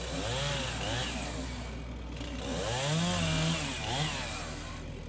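Gas chainsaw cutting up a felled tree in two passes, the second starting about halfway through. Each time the engine revs, its pitch rises and then sags and falls away.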